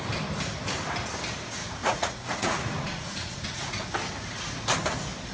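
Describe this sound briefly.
Sheet-metal filing cabinet parts being moved and handled on a concrete floor.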